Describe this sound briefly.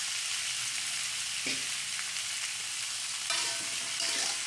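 Chillies, leunca berries and oncom stir-frying in hot oil in a wok: a steady sizzle, with the spatula knocking and scraping against the wok now and then.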